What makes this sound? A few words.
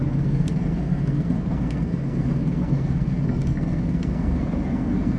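boat engine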